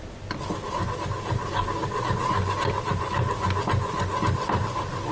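A metal spoon scrapes and clinks around a small steel pan of sugar melting for caramel, with two sharper clinks about two and a half and four and a half seconds in. A faint steady hum runs underneath from about half a second in.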